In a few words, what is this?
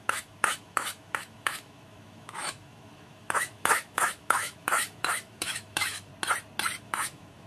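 spoon scraping pot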